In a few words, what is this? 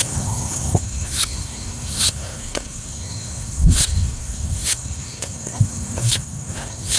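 knife cutting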